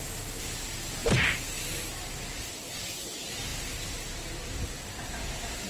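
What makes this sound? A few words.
hose water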